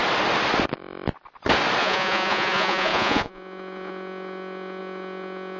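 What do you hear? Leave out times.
Audio from a 900 MHz FPV video receiver with the link breaking up: a steady electrical buzz interrupted by two loud bursts of hissing static.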